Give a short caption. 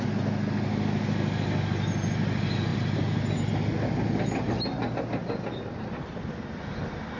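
Caterpillar D9N bulldozer's 3408 V8 diesel engine idling steadily, with a faint whine above the low engine hum.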